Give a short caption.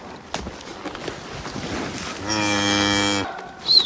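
Range cattle mooing.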